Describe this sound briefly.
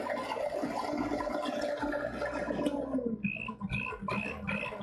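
Countertop blender with a glass jar running at full speed, churning a thick purple potato and coconut milk mix.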